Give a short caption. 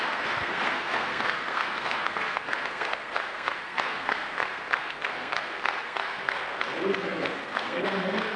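A large audience applauding in a reverberant theatre hall, many hands clapping at once.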